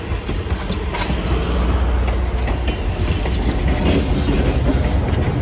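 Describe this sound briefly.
Passenger railcars rolling past close by: a steady rumble of wheels on rail with scattered sharp clicks over the rail joints.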